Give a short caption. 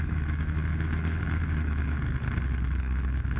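Arctic Cat snowmobile engine running steadily under way on the trail, its pitch rising and falling with speed.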